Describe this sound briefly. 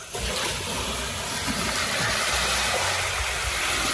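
Sea water washing and rushing, with wind rumbling on the microphone.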